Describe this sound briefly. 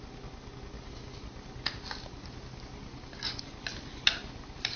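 A spoon scraping and tapping against a glass mixing bowl as thick batter is scraped out into a glass baking dish.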